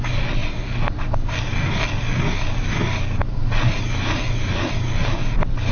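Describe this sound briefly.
Chalk scribbling round and round on a blackboard, with the sound played in reverse: continuous scratchy rubbing strokes with a few short pauses.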